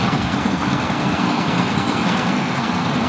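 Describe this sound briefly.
Single-cylinder diesel engine of a concrete mixer running steadily up close.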